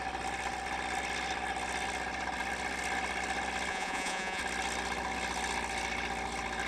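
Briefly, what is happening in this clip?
Engine of a vintage earthmoving machine running steadily.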